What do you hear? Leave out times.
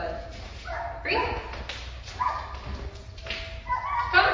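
Dog yipping a few times between the trainer's spoken commands.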